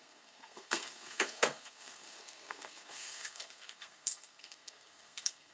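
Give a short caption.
A small cardboard box being handled and opened by hand: irregular clicks, knocks and scraping of cardboard, with a few louder knocks along the way.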